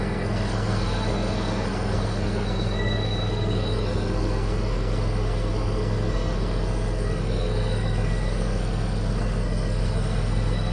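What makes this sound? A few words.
truck engine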